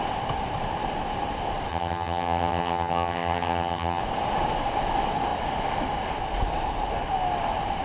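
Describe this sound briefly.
Steady rush of river water around a rafting boat, with faint voices now and then.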